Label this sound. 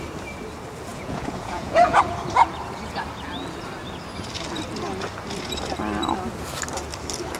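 dog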